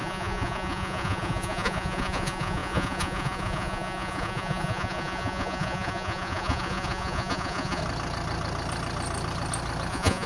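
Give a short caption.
Diesel tractor engine idling steadily.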